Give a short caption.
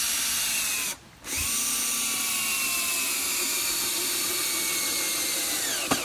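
Cordless drill driving a screw into a wooden plank: a short blip of the motor.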